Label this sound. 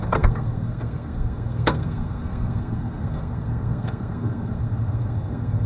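wire connectors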